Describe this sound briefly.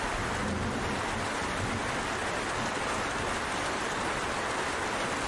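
Steady rain, a dense even hiss.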